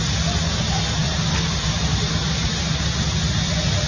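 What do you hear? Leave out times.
Steady outdoor background noise: a low rumble under a constant high-pitched hiss, with no calls or sudden sounds.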